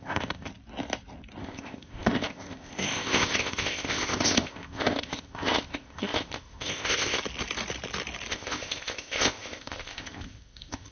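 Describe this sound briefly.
Close-miked biting and chewing of hard, crunchy chunks.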